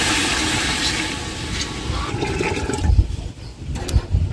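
Coconut milk poured from a cup into a pot of hot oil and fried spices, hissing loudly as it hits and fading over about two seconds into a softer bubbling, with a few low thuds near the end.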